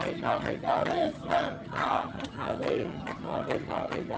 15O - Occupy Den Haag, Malieveld
15 October 2011, 13:00